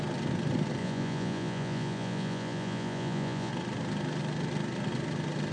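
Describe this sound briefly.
A heavy engine idling steadily, an unchanging low hum with no revving or breaks.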